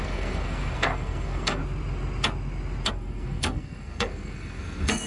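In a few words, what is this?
heavy machinery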